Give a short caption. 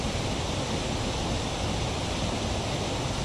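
Mountain stream water rushing, a steady unbroken rush.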